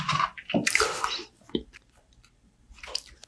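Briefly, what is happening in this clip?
Close-miked chewing of a cream-filled blueberry cheesecake macaron, coming in short separate bursts of mouth noise.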